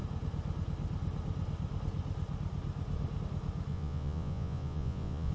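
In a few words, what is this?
motorcycle engine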